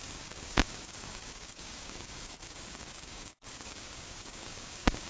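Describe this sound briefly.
Steady hiss of a blank film soundtrack with no recorded sound.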